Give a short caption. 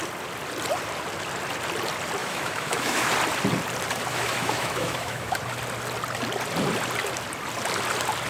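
Small waves lapping and splashing at the edge of a lake: a steady, uneven wash of water with occasional small slaps.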